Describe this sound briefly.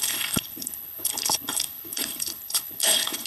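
A steel spoon stirring diced potatoes into a wet boiled-chickpea mixture in a glass bowl: soft wet squishing with irregular clinks and taps of the spoon against the glass.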